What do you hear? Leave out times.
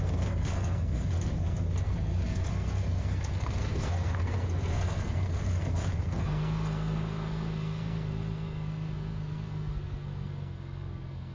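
A vintage VW split-window bus's air-cooled flat-four engine running under load while driving up a dirt trail, with frequent short knocks and rattles over the rough ground.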